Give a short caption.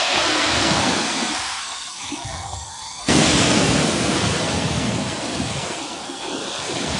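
Sea surf: waves breaking and washing up the shore.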